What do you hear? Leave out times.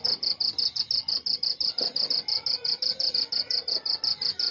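Crickets chirping in a steady, high-pitched, rapid even pulse.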